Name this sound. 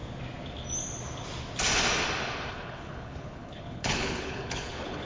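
thud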